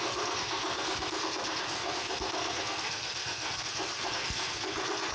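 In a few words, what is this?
airsoft gun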